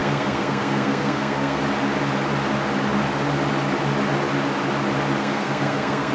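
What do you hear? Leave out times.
Large Mastercraft electric fan running steadily: a constant rush of air with a low, unchanging hum underneath.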